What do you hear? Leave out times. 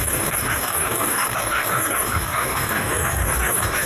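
Heavy steel chains dragging and clinking over concrete as two dogs pull them along, a steady scraping with many small link rattles, with the working dogs panting.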